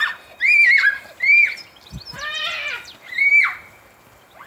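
Playful high-pitched squeals and shrieks, about five short ones rising and falling in pitch, with a dull thump about two seconds in.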